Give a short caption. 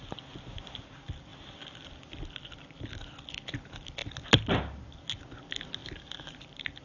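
French bulldog gnawing and crunching a hard cow-stick chew with its side teeth: a steady run of irregular crunches and wet chewing clicks.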